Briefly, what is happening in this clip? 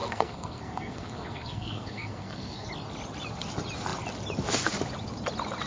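Kayak paddle strokes with water splashing, and tussock grass rustling against the kayak as it pushes through, in scattered bursts.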